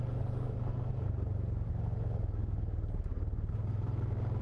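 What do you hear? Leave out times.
ATV engine running steadily while riding along a dirt trail, its drone shifting slightly in pitch a few times as the throttle changes.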